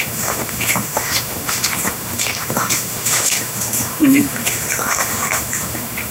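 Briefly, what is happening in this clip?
Long-haired Chihuahua gnawing a dental chew stick: faint, scattered crunching clicks of teeth on the chew.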